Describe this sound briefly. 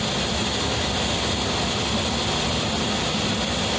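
Steady noise test signal played loud through the JBL SRX PA loudspeakers into the hall, as used for a Smaart Live system measurement.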